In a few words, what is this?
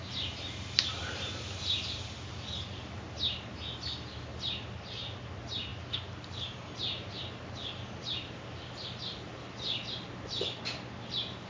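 bird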